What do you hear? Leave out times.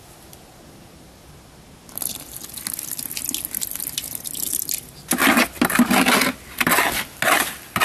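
Hand broom sweeping grit off a mortared stone floor in quick repeated strokes.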